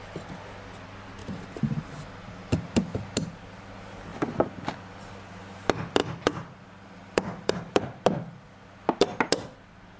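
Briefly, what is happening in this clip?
Hammer striking a wooden blocking board fitted between floor joists.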